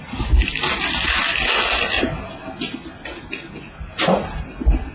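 Football trading cards and packs being handled on a table: a quick run of rustles and clicks for about two seconds, then a few scattered ticks, the last two sharp, with a light thump near the end as a card or pack is set down.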